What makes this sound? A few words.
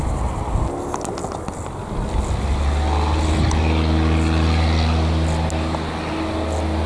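engine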